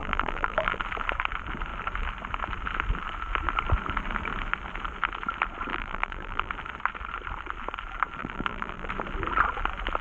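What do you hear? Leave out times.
Underwater ambience over a coral reef: a dense, continuous crackle of tiny clicks over a muffled hiss, dulled by the camera's waterproof housing.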